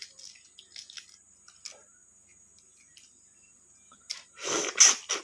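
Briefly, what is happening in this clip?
Balut eggshell being peeled by hand, giving faint small crackles and clicks of shell.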